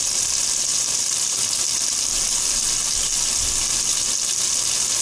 Sound effects > Objects / House appliances
For this upload I placed a Rode M5 microphone (connected to a Zoom H4n multitrack recorder) roughly 18 inches away from a faucet with water running out of it, into a metal kitchen sink. I then used Audacity to normalize the audio and prepare it for sharing with the world.